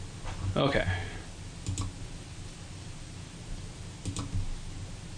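A few faint single computer mouse clicks, spaced irregularly over several seconds, against near silence.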